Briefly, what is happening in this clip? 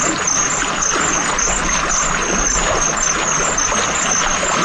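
Small waves lapping gently on a rocky lake shore.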